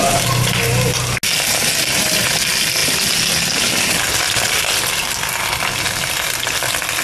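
Chicken feet frying in a hot wok, a steady sizzle with small clicks and scrapes as wooden spatulas stir them.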